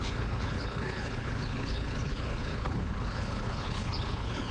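A large motor vehicle's engine running with a steady low rumble.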